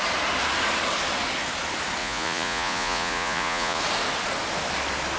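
Steady outdoor traffic noise: a continuous rumble and wash of passing vehicles, swelling gently now and then.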